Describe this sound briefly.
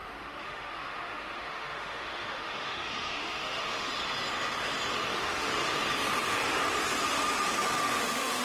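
Two Keihan electric trains pass through the station at speed without stopping. The first is a Keihan 8000 series.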